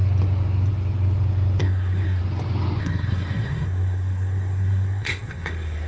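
A few faint, sharp metal clicks as snap-ring pliers work a retaining clip onto the starter clutch hub, the loudest near the end as the clip seats, over a steady low hum.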